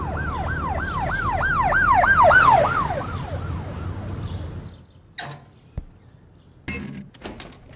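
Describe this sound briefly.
Emergency siren yelping.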